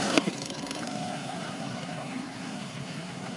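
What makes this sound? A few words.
go-kart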